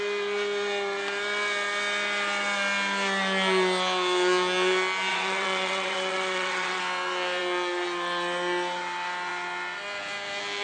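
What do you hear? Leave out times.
O.S. 30 two-stroke glow engine of a radio-control model airplane buzzing in flight.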